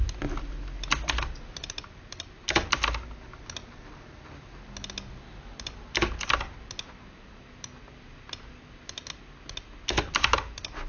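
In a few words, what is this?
computer keyboard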